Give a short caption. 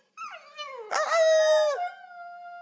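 Italian Greyhound puppy howling.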